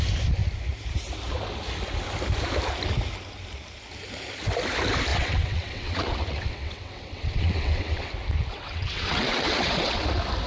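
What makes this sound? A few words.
waves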